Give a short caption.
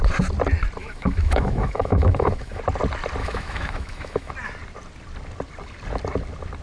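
River water splashing and sloshing against a man wading with a large harpooned catfish, with a low rumble of water and wind on the microphone.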